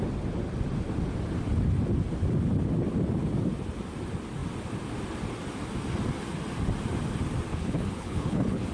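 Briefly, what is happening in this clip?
Sea surf breaking and washing over black volcanic rocks, a continuous rush of white water, with wind buffeting the microphone in uneven low rumbles.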